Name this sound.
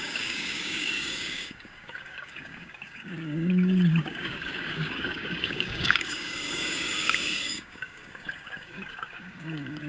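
scuba regulator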